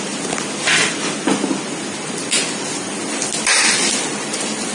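Kitchen utensils scraping and clinking: four short sounds, the two loudest about half a second in and about three and a half seconds in, over a faint steady hiss.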